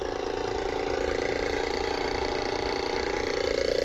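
Electric air pump or compressor running steadily and loudly while pumping air, growing slightly louder toward the end.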